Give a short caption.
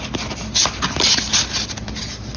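Digimon trading cards being handled and sorted in the hands: faint rubbing of cards sliding against each other, with a few light clicks.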